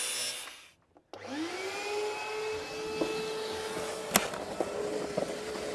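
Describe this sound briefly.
Angle grinder with a grinding wheel cleaning up the cut metal edges of a tailgate, in two spells.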